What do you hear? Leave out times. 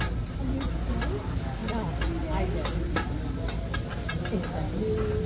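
Food sizzling on a hibachi (teppanyaki) griddle, with metal spatulas clicking and scraping on the hot plate in quick, irregular strokes.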